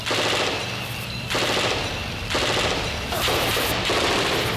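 Repeated short bursts of automatic gunfire, about five in all, each lasting roughly half a second, over a low steady hum.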